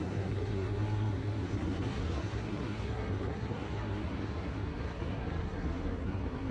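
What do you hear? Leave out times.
Loaded freight train gondola cars carrying pipe rolling past: a continuous rumble of steel wheels on rail.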